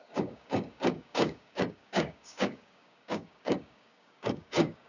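Dead blow hammer tapping plastic fir tree clips home through an ABS plastic roof console: a run of even taps about three a second, with two short breaks partway through.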